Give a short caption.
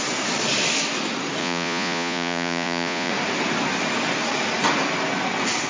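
Loud, steady din of a metalworking factory floor making stainless steel hardware, with many machines running at once, metal clattering and a couple of brief high squeals.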